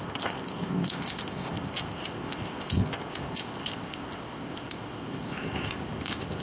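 Scattered light clicks and crackles of corrugated plastic wire loom being handled as wires are worked into it, with one dull thump about two and a half seconds in.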